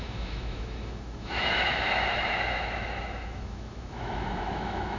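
A man breathing audibly while holding a yoga bridge pose: a longer breath starting about one and a half seconds in, then a softer one about four seconds in.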